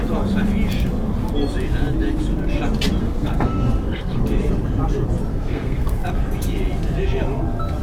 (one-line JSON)
{"title": "tokyo, airport, passport control", "date": "2010-07-27 02:50:00", "description": "at the passport control gate after arriving at the airport - fingerprint computer and some background sounds\ninternational city maps - topographic field recordings and social ambiences", "latitude": "35.55", "longitude": "139.79", "altitude": "4", "timezone": "Asia/Tokyo"}